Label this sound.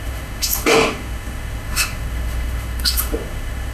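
stylus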